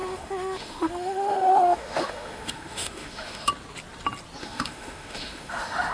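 Chickens clucking, then one long, level call near the end. Short clicks and slurps of noodles being eaten with chopsticks come in between.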